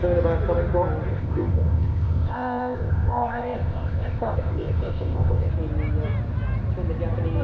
Unnamed Road, Derby, UK - British Motorcycle Grand Prix 2005 ... free practice two ...
British Motorcycle Grand Prix 2005 ... free practice two ... part one ... the 990cc era ... one point stereo mic to minidisk ...